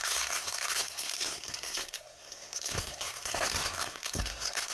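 Clear plastic sleeve and paper crinkling under handling as a diamond painting canvas is folded and rolled, with a short lull about two seconds in and a couple of soft thumps later on.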